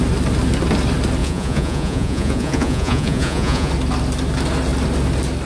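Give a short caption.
A fishing boat's engine running with a steady low drone, under a constant rain-like hiss of wind and water spray, with scattered small ticks and knocks.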